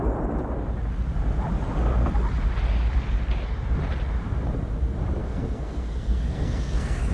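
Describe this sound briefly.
Wind buffeting the microphone of a rider on a moving electric all-terrain skateboard: a loud, steady low rumble with a rushing noise.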